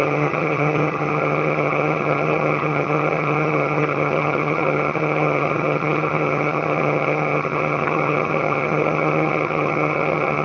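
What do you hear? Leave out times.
Steady drone of distant aircraft engines, a low hum carrying a steady high whine, unchanging throughout.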